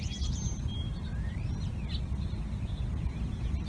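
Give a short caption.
Outdoor spring ambience: several songbirds chirping and calling.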